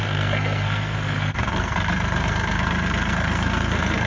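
Kubota compact tractor's diesel engine running steadily; the engine note changes abruptly about one and a half seconds in.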